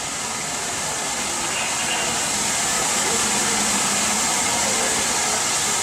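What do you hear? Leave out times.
Steam train running in.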